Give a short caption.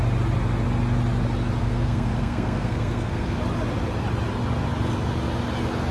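Rally car engines idling steadily, a low even hum with no revving.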